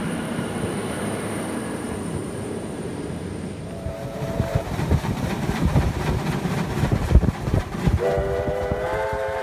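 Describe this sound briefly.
Hunter diesel railcar running through a station, engine and wheels on the rails.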